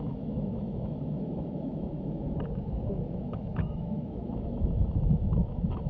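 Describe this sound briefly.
Steady low rumble of wind buffeting the microphone, with faint scattered clicks and brief rattles over it.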